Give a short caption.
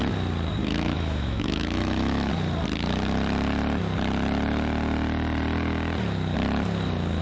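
Garden tractor's small engine running under load as it is driven over a snowy trail, its pitch rising and falling again and again with the throttle, amid frequent rattles and knocks from the tractor's body over the bumps.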